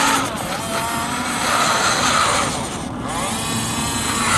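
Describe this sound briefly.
Radio-controlled toy wheel loader's electric motors whining in short runs as it drives and works its bucket, stopping and starting again. Gravel crunches under its tyres and bucket as it pushes into the pile.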